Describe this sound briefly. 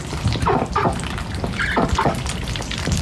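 Ducks dabbling and splashing in shallow rain puddles.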